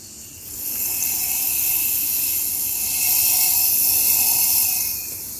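Pepsi Max Cherry fizzing hard in the can after a sugar-free Polo mint was dropped in: a steady, high hiss of carbonation. It starts about half a second in and fades out near the end.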